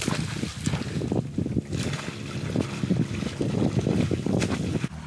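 Water splashing as a man wading in a canal beats the surface with a long pole, mixed with wind buffeting the microphone. The noise drops off about four and a half seconds in.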